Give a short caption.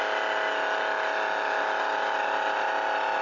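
Radio-controlled scale-model logging truck driving under a heavy log load, its drive motor and gear train whining.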